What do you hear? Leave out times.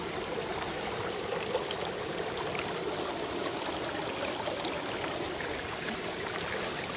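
River water rushing over rocks in shallow rapids and pouring through a metal gold sluice box set in the current: a steady wash of flowing water.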